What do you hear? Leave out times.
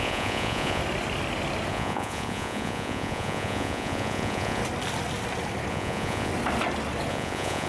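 The diesel engine of a wooden abra water taxi running steadily as the boat creeps into its berth.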